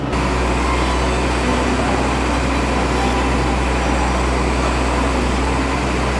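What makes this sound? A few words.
factory ambience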